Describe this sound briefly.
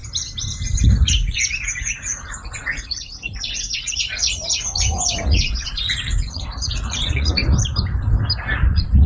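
Wild birds chirping and twittering continuously.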